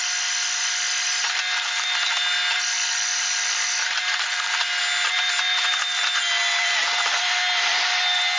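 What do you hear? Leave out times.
Skid steer working a Halverson HWP 150 firewood processor through a log.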